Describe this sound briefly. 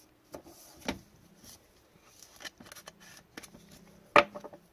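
A trading card being slid into a rigid clear plastic top loader by gloved hands: scattered light plastic scrapes and taps.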